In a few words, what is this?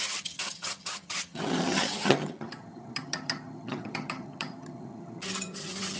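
cooking spray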